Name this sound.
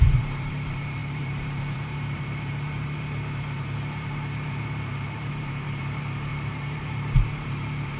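ATV engine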